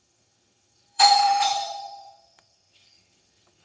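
Doorbell chime ringing once with a two-note ding-dong, a higher note then a lower one less than half a second apart, starting about a second in and fading out within about a second.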